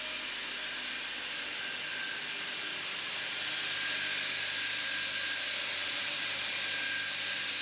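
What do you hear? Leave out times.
A Rudolf Kleinhenz six-saw cross-cut saw line running steadily, its electric drives and chain conveyors giving a continuous mechanical hum with a faint high whine.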